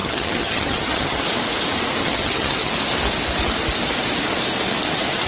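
Steady rain falling, a constant hiss of drops with scattered faint drop ticks, and a few soft low thumps about halfway through and near the end.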